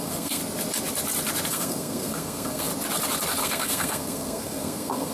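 Papery garlic skins crackling and rustling as cloves are rolled in a rubber garlic-peeler tube. The quick scratchy strokes come faster toward the end and stop about four seconds in.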